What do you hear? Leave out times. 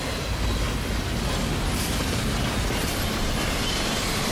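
Freight train rolling past close by: a steady rumble of the cars' wheels on the rails.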